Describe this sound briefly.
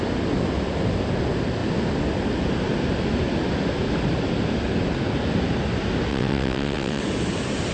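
Steady rushing water of a mountain stream, with a small waterfall pouring over a weir into the pool.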